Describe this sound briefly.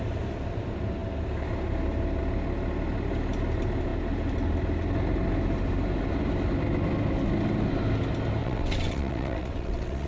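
Interior running sound of a Mercedes-Benz Citaro G (O530G) articulated bus: diesel engine, Voith DIWA automatic transmission and road noise heard from inside the cabin.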